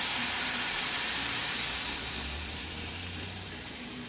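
Blended tomato salsa sizzling as it is poured into a skillet of hot oil, the frying hiss slowly dying down. It fries the moment it hits the pan, the sign the oil is hot enough. There is one sharp knock near the end.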